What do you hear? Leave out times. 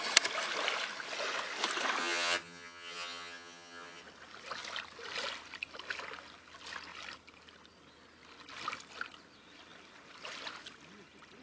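Small waves lapping and trickling at a river shoreline.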